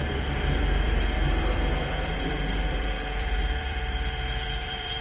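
Low, steady rumble of road traffic going by. It swells about half a second in and slowly fades, over a faint steady hum.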